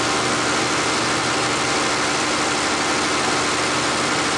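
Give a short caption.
Bacharach diesel injection pump test stand running at a steady speed, driving a VE rotary injection pump through a timed fuel-delivery run: an even machine drone with a constant hum and no change in speed.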